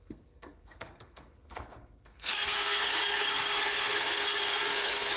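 A few faint clicks and taps as the drill bit is set into the jig's guide bushing. Then, about two seconds in, a DeWalt 20-volt cordless drill starts and runs at a steady speed, its brad-point bit with a stop collar boring a dowel hole into the wood through a doweling jig.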